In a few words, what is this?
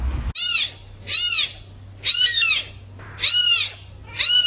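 kitten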